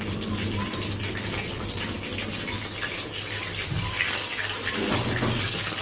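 Pieces of white pomfret deep-frying in hot oil in a kadai, a steady crackling sizzle. It grows louder around four and a half seconds in, as tongs turn the pieces in the oil.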